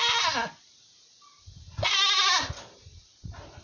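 A goat bleating twice, two loud quavering calls each about half a second long, the second about two seconds in.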